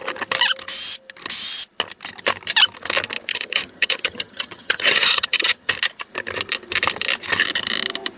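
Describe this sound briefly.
Cordless drill-driver backing out Torx screws from a chainsaw's handle in short runs, with scraping and clatter of the bit, tools and plastic parts on a workbench. The sounds come in quick bursts with abrupt stops.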